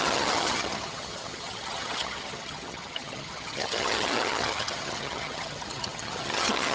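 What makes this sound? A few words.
ocean waves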